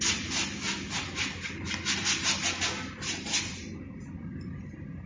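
Paintbrush scrubbing oil paint onto a stretched canvas in quick back-and-forth strokes, about five a second, stopping about three and a half seconds in.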